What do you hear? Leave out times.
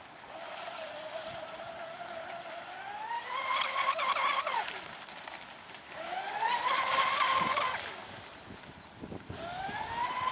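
Radio-controlled racing catamaran boat's motor at speed: a high whine that climbs in pitch again and again as the throttle is opened, holding a steady note in between.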